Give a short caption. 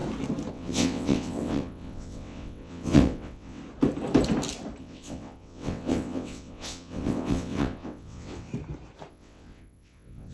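Irregular rustling, scraping and soft knocks of a handbag and its contents being handled as a felt bag organiser is pulled out of a large canvas tote.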